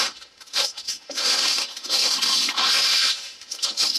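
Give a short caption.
Clear plastic bag stuffed with small packets of diamond-painting drills crinkling as it is handled, in several irregular bursts.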